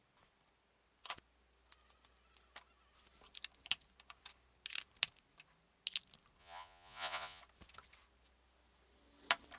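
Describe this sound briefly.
Sparse light clicks and small metallic taps from hand-tool work on electrical parts.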